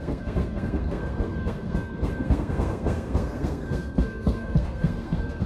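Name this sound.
freight train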